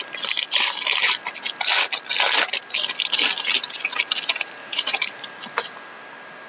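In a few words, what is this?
plastic wrapping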